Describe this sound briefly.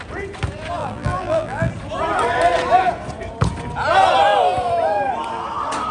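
Street volleyball rally.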